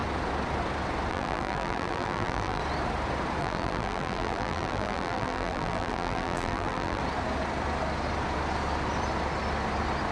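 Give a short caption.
Shuttle buses' engines running at a bus interchange, a steady drone of idling and slow-moving buses.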